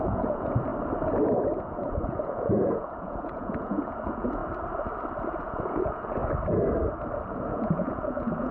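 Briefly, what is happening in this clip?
Muffled underwater sound picked up by a waterproof compact camera's microphone while submerged.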